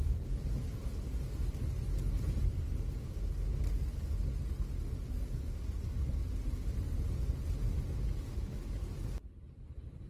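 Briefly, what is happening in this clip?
Heavy downpour heard from inside a car's cabin: rain beating on the roof and windshield over the engine and road rumble.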